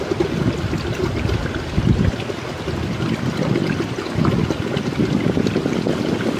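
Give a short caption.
Shallow stream trickling steadily over rocks.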